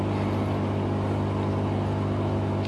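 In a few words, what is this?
washing machine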